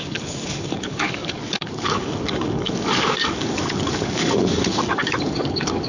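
People eating braised crayfish: shells cracked and peeled by gloved hands, with sucking and chewing at the mouth, in short irregular clicks and bursts.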